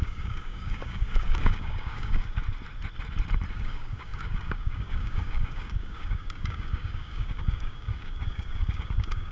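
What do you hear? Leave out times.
Mountain bike ridden over a rough dirt trail: steady wind rumble on the microphone with tyre noise and frequent small knocks and rattles from the bike over bumps.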